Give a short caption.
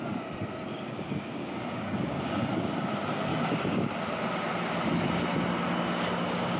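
Heavy diesel truck engine running steadily and slowly getting louder, with four short hisses of air typical of a truck's air brakes.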